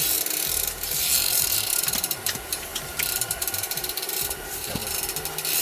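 Spinning reel on an ice rod clicking and whirring in a steady rapid ratchet as a hard-fighting tullibee is reeled up through the ice hole.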